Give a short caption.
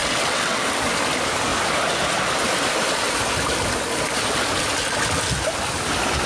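Small Gulf of Mexico waves washing up over sand and around rocks at the shoreline.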